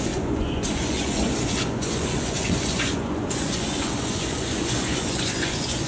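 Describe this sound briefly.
Aerosol tin of water-based citrus degreaser spraying in repeated hissing bursts, broken by many short pauses, as it is worked over a motorcycle engine and frame.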